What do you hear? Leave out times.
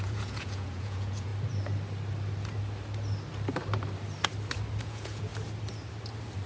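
Scattered light clicks and knocks of plates and aluminium foil being handled.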